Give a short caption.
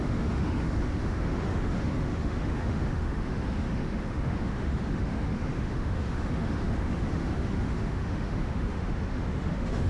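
Onboard audio from a Plasma 2 electric hotliner.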